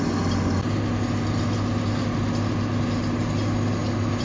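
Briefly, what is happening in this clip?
Farm tractor diesel engines running steadily, one pulling a Claas round baler at work.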